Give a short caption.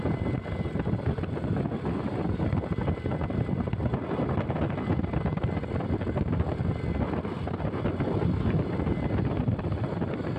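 A motorcycle riding through traffic: a loud, continuous rush of engine and road noise that flickers constantly.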